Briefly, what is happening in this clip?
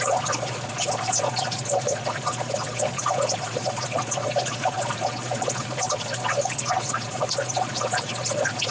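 Saltwater aquarium water trickling and splashing, a steady patter of small splashes over a low, constant hum.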